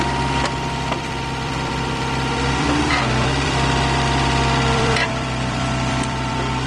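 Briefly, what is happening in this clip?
Engine of a tractor-mounted hydraulic tree spade running steadily as its blades dig out a plant for transplanting, with a faint steady higher tone over the hum.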